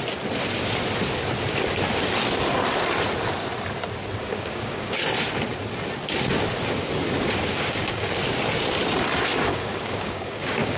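Fresh palm fronds rustling and swishing as they are handled and shifted, in several separate swishes, with a short knock about six seconds in.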